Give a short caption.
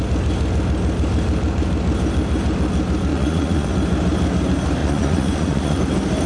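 Soviet M62 diesel locomotive's 14D40 two-stroke V12 engine running with a fast, even pulse as it hauls a container freight train.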